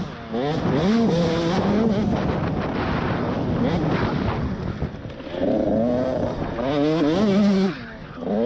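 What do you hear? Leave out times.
Husqvarna TC 85 two-stroke dirt bike engine revving hard, heard onboard. Its pitch repeatedly climbs and drops as the rider works the throttle and gears, with a few brief lulls when the throttle is shut.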